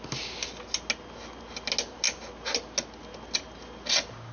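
Irregular metallic clicks and ticks of a long Allen wrench being fitted into and turned in a screw on a 3D printer's aluminium extrusion frame.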